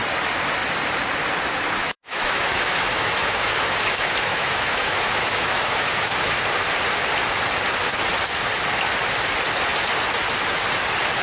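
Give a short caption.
Rain falling steadily on leaves and puddled ground, an even hiss throughout.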